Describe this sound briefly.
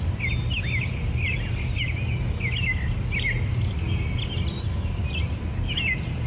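Many small birds chirping continuously in a dense chorus of quick, high calls, over a steady low hum.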